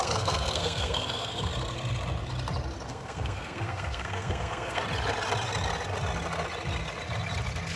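Remote-control toy Hummer 4x4 truck's small electric motor and plastic gears running steadily as it drives over dirt.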